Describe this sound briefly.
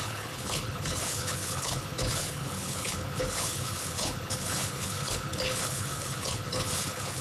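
Hands kneading a soft biscuit dough in a glass bowl: faint squishing and pressing, with irregular light taps of fingers and dough against the glass.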